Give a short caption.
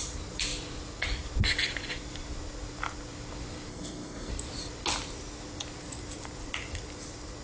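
Close-miked eating sounds: scattered wet mouth clicks and smacks while chewing.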